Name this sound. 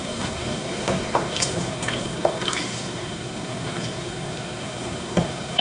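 pasta snapping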